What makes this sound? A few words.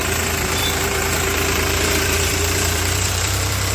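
tractor engine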